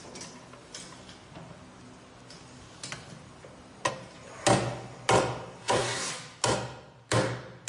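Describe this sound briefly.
Rubber mallet knocking a headset bearing cup into the head tube of an electric bike frame. A few light, scattered taps come first.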